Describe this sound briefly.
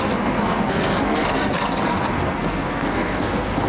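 Distant MLW diesel locomotive running with a steady low engine sound.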